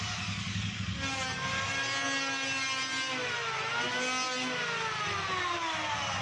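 Electric wood planer running with a loud motor whine. The pitch slides down at the start, jumps back up about a second in, dips briefly around the middle, and slides down again near the end, over a steady low rumble.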